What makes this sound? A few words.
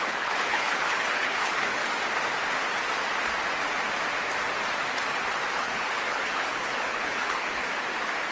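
audience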